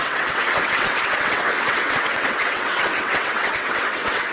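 Audience applauding: a steady, loud stretch of many hands clapping.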